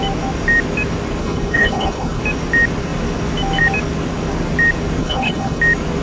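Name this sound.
patient monitor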